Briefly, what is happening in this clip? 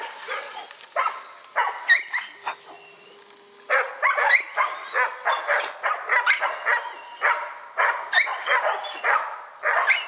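Hog dog barking at bay on a big boar held in the brush.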